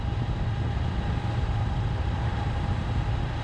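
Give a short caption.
Honda 400X motorcycle's parallel-twin engine running steadily while riding, heard as a constant low rumble with a faint engine pitch that drifts slightly.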